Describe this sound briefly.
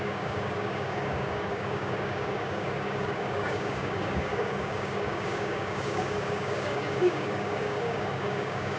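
Steady kitchen background noise: a constant hum with a few brief faint sounds over it.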